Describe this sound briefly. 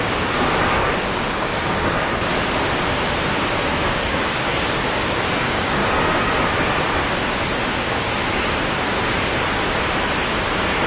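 Steady, loud rush of wind and propeller noise picked up by a camera mounted on an electric RC P-47D Razorback model in flight, with a faint steady tone from the brushless motor and propeller under the rush.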